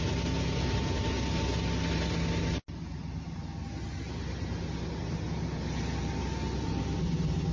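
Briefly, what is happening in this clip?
Fiber-opening machine for polyester microfiber running: a steady whirring motor and fan noise with a low hum as it fluffs and blows out the fiber.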